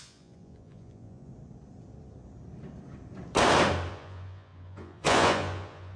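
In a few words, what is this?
pistol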